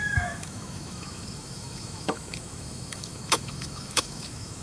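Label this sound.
rooster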